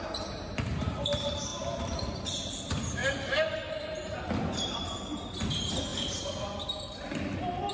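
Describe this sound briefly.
A basketball bouncing on a hardwood gym floor during play, with players' voices calling out, echoing in a large sports hall.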